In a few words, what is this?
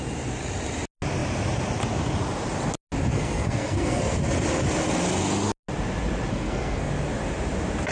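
traffic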